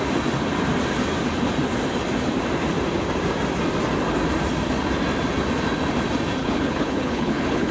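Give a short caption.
Freight train cars rolling steadily past, wheels clattering on the rails.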